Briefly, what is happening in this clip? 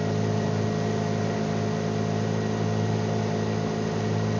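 Outboard motor on a small boat running steadily at high speed.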